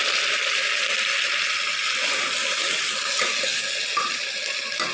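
Freshly added chopped onions sizzling in hot oil with cumin in an aluminium pressure cooker, a steady hiss that slowly eases. In the last couple of seconds a metal spoon stirring them clicks against the pot a few times.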